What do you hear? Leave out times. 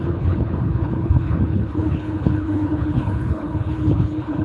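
E-bike's electric motor whining at a steady pitch under way, with wind buffeting the microphone.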